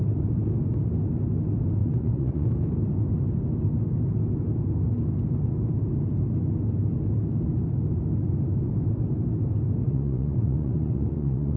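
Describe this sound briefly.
Steady low cabin noise of an Airbus A350-900 in flight, from its Rolls-Royce Trent XWB engines and the airflow, heard from inside the cabin.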